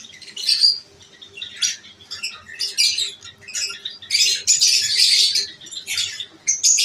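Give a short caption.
Lovebirds chattering: a continuous run of high-pitched, squeaky chirps and squawks in quick bouts with brief gaps.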